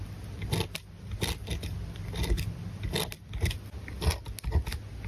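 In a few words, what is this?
pen writing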